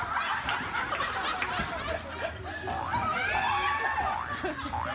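People laughing and snickering, with sharp knocks of bowling balls and pins clattering in the background.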